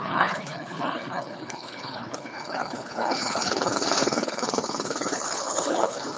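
Attack helicopters flying past: a dense, rapid, even chopping with engine noise that swells and grows louder about three and a half seconds in.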